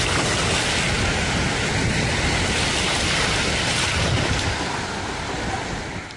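Small sea waves washing in the shallows, a steady rushing of water, with wind buffeting the microphone in low rumbles; it fades out near the end.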